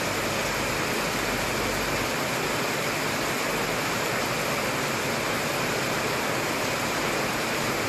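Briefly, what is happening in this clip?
Heavy rain falling steadily, a dense even hiss.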